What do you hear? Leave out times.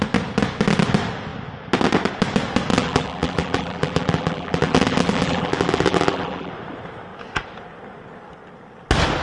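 Fireworks display: one sharp bang.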